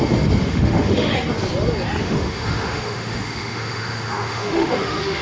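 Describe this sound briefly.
Indistinct chatter of several people mixed with the steady hum of a vehicle engine.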